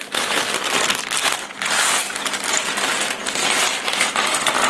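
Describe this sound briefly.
Plastic LEGO parts bag crinkling as it is tipped out, with loose LEGO bricks clattering and clicking onto a table and against each other.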